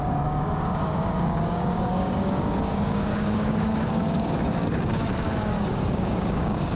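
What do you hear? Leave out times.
Audi S4's engine running on the move, its note rising and falling gently several times as speed changes, over steady road noise.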